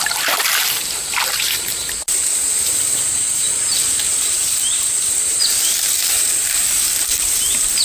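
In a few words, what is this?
water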